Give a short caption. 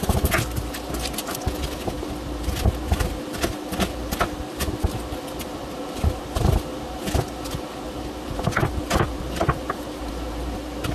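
Chef's knife slicing an onion into strips on a wooden cutting board: irregular knocks of the blade against the board, some louder than others, over a faint steady hum.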